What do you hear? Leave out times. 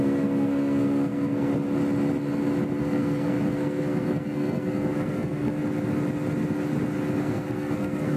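MZ ETZ 250's single-cylinder two-stroke engine pulling under load on the road.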